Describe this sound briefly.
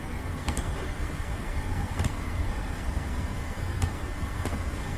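Computer keyboard typing and mouse clicks, scattered irregular taps, as values are keyed into software fields. Underneath runs a steady low hum with faint steady tones.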